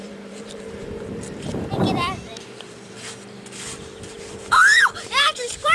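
A steady low motor hum, with several loud, high-pitched arching calls or cries near the end.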